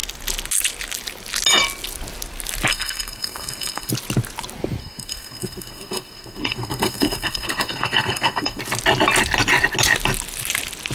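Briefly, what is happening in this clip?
Close-up eating sounds: a metal fork and knife clinking sharply on a plate, with chewing and crunching of food.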